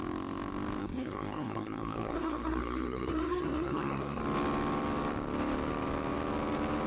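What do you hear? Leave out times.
SSR pit bike's small single-cylinder engine under way, heard from the rider's seat.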